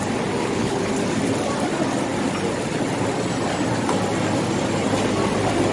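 Steady hiss of meat skewers sizzling on a street-stall grill, over a low background hum.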